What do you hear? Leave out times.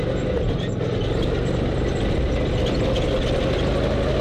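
Dune buggy engine running loud and close while driving across sand.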